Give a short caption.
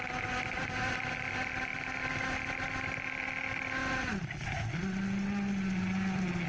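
Two-stroke racing kart engine heard onboard at race pace.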